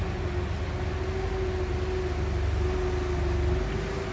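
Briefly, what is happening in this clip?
Propane-fuelled Toyota forklift engine running as the forklift creeps along carrying a heavy upright tank on its forks.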